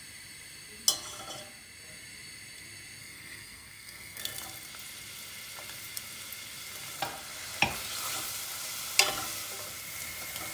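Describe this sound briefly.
Chopped onion and carrots sizzling in oil in a stainless steel pot, stirred with a wooden spatula, with sharp clicks of utensils against the pot.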